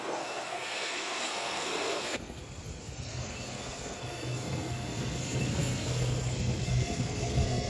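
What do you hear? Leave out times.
Jet engines of a Superjet SJ-100 running on the ground: a steady rushing noise.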